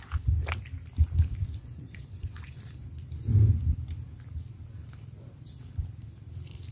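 Metal ladle knocking and scraping in a cooking pot as soup and vegetables are scooped out, with a few short bird chirps and a low wind rumble on the microphone.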